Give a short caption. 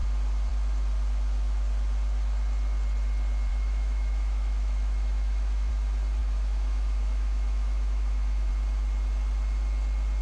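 Favretto MC 2T 400 CNC grinding machine running with a steady low hum.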